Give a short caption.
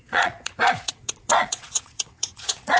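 Puppies yipping: many short, sharp, high barks spread throughout.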